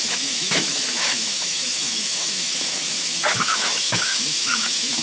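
Steady low hiss with a few faint small metal clicks as a steel coupling nut is handled and threaded onto a threaded collet-stop rod.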